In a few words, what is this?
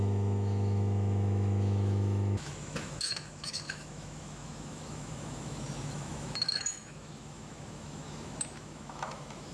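milling machine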